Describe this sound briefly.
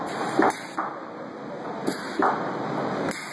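Stud welding gun firing stud after stud into a steel plate.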